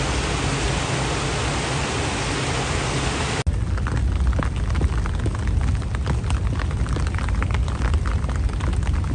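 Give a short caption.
Heavy rain pouring steadily onto a street and foliage, a dense even hiss.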